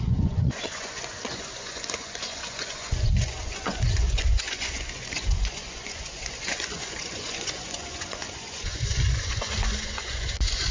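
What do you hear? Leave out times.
Pork ribs grilling in a wire basket over charcoal: a faint sizzle with many small crackles and pops from fat on the hot coals.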